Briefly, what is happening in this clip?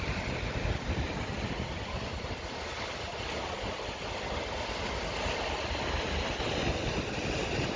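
Sea water rushing and churning in the narrow gap between two ships' hulls moored side by side, over a steady low rumble and wind buffeting the microphone.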